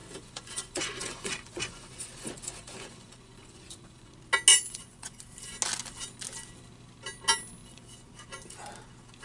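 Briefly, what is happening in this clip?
Drill press driving a four-flute countersink bit into steel plate.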